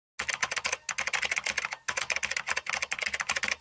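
A rapid run of light, sharp clicks, roughly ten a second, with brief breaks about one and two seconds in, stopping just before the end.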